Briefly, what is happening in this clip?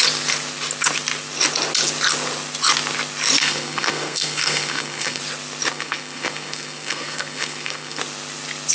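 Close-up chewing and biting of crunchy raw vegetables and papaya salad: many crisp crunches and wet mouth sounds scattered throughout.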